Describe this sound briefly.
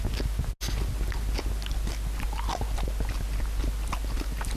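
Close-miked chewing.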